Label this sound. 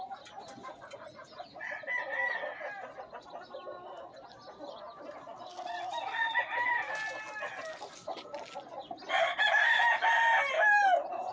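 rooster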